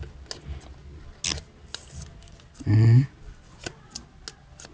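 Crisp crackles, snaps and ticks of thin plastic film being peeled and crumpled off a new smartphone, with one sharp hissy snap about one and a half seconds in.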